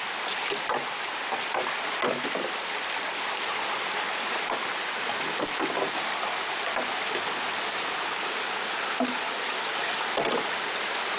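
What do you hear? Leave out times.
Irregular sharp wooden knocks and clacks as a dog carries a long stick across a wooden footbridge, the stick bumping the railings and planks, over a steady rushing background.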